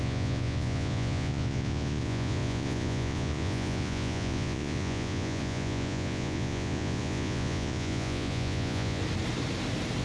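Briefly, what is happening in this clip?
Steady drone of a vehicle driving on a rain-soaked highway, heard from inside the cab: a constant low engine hum under an even hiss of rain and tyres on the wet road.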